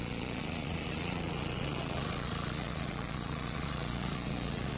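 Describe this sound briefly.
Pressure washer running steadily: its small engine hums under the hiss of the high-pressure water jet from the wand.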